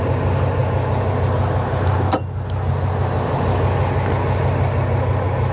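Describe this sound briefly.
Fishing boat's engine running with a steady low hum, under a wash of wind and sea noise.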